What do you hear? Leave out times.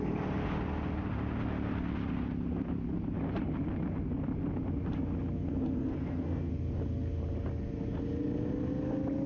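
Sport motorcycle with an aftermarket exhaust, heard from a camera mounted on the bike at road speed over steady wind noise.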